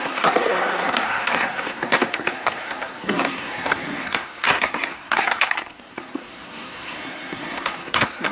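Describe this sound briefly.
Skateboards on a concrete skatepark: wheels rolling with a steady rumble, broken again and again by sharp clacks of boards popping, landing and clattering onto the concrete.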